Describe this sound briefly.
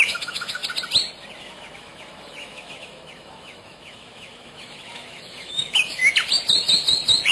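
Birds calling.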